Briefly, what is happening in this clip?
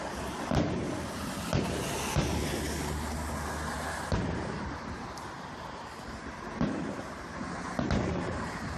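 Aerial fireworks shells bursting in the distance: about a dozen sharp booms at irregular intervals. Car engines run steadily underneath.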